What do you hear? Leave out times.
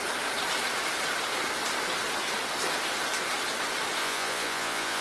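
Steady rain falling, an even, unbroken hiss.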